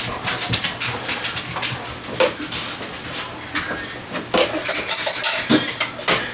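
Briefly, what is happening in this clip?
Scattered clicks and taps of hands handling a small electric Traxxas Slash 1/16 RC truck while trying to switch it on.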